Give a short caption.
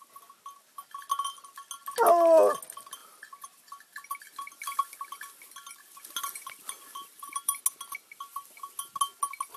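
Black and tan coonhound baying on a wild boar hunt, in four long, drawn-out bawls.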